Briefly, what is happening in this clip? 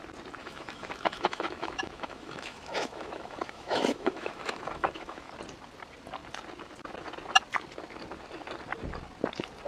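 Close-miked eating sounds: chewing on a mouthful of rice and saucy food. Short irregular clicks of chopsticks and a wooden spoon against a glass bowl come through at scattered moments.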